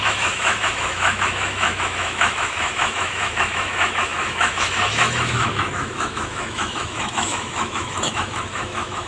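Diesel engine of a Lonking CDM512D road roller running steadily: a low hum with a fast, even clatter on top.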